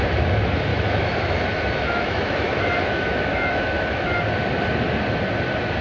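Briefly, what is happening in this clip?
Airliner engines running, a steady loud rush with a faint high whine, slowly getting a little quieter.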